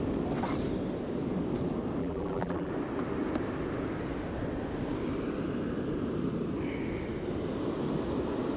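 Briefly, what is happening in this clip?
Steady surf breaking on a beach, mixed with wind rumbling on the microphone.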